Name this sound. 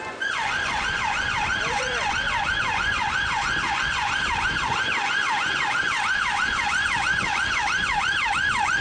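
police siren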